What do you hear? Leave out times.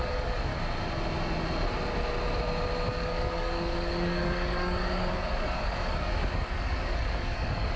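Kawasaki Ninja H2 SX SE's supercharged inline-four, with an Akrapovic exhaust, running under way over a steady heavy low rumble.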